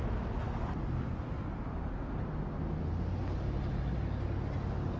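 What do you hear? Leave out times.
City street traffic noise, heard from a camera on a moving bicycle, under a steady low rumble.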